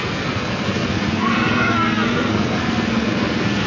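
A child crying: one long wail that rises and then falls, starting about one and a half seconds in, over steady street traffic noise.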